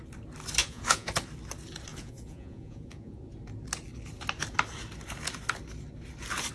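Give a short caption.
Plastic binder pockets and paper bills crinkling and rustling as cash envelopes are flipped through and bills are pulled out. It comes as a string of short clicks and crinkles.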